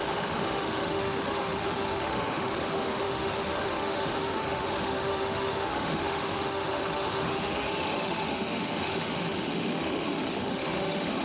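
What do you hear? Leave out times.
John Deere 5405 tractor's diesel engine running steadily while driving along the road, heard close up from the driver's seat.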